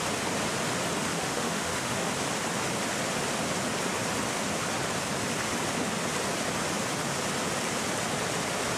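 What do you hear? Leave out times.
Steady rush of large whitewater river rapids.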